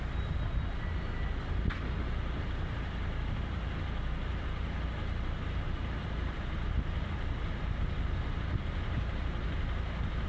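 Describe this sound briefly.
Steady low rumble of idling heavy vehicle engines.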